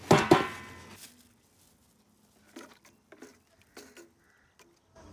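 Stainless steel pot lid clanking against its steel food container about half a second in, a sharp metallic clatter with a brief ring. A few light clicks and taps follow.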